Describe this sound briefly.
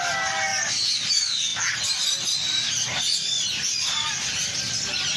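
A dense chorus of many caged birds calling at once: overlapping chirps, whistles and squawks.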